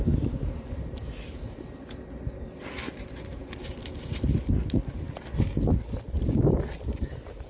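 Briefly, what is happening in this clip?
Loose gravel ballast crunching and rattling as it pours out of the opened bottom doors of a G-scale model hopper car onto the track.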